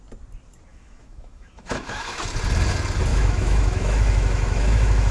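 Scooter engine starting about one and a half seconds in, then running steadily at idle. This is its normal, stock sound, unmodified.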